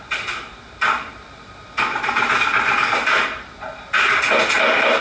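Computer keyboard and mouse clatter: scattered single taps and clicks, with two denser runs of about a second each in the middle.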